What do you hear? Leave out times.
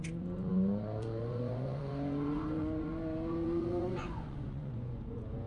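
Twin-turbo RB26DETT straight-six of a 400 kW Nissan Skyline R33 GT-R, breathing through a full HKS titanium straight-pipe exhaust, heard from inside the cabin accelerating hard.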